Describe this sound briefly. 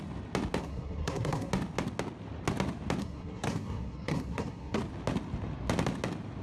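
Fireworks display.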